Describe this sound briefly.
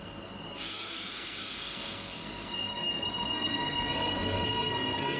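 High Capacity Metro Train electric train at the platform.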